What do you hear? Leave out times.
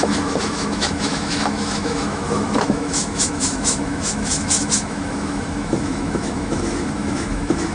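Paintbrush strokes on a small oil painting.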